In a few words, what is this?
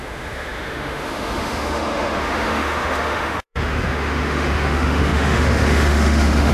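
road traffic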